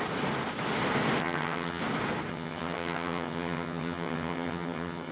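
Heavy rain beating steadily on a truck's roof and windshield, heard from inside the cab.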